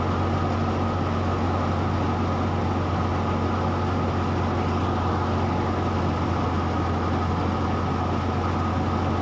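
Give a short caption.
Tractor-driven wheat thresher running steadily under load, the New Holland tractor's engine and the spinning thresher drum and blower making one continuous drone with a steady high whine.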